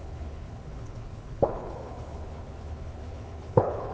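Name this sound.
gunshot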